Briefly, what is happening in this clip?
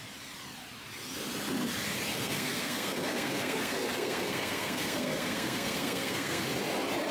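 Pressure washer spraying water onto a brake rotor and into the wheel well.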